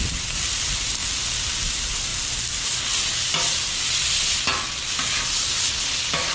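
Sliced New York strip steak and onions sizzling steadily on a hot Blackstone flat-top griddle, with a few short clicks about four, five and near six and a half seconds in.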